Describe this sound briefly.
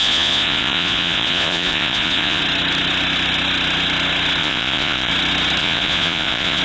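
Small engine of a trenching machine running steadily as it cuts a trench and lays drip irrigation line.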